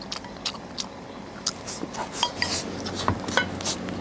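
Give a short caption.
Chopsticks and spoons clicking and scraping against bowls while eating, with many small separate knocks.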